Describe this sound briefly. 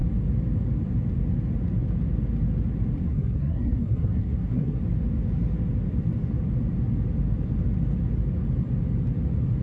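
Steady low roar of a jet airliner's engines and rushing air, heard from inside the passenger cabin during the descent to land.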